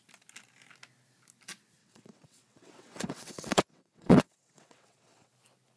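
Close handling noise: rustling and scraping, building to a loud scrape just before three seconds in, then one sharp loud thump about a second later.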